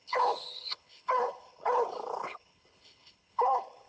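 Coonhound barking at the base of a tree where raccoons are treed, four short barks about a second apart: the hound's tree bark, telling that the quarry is up the tree.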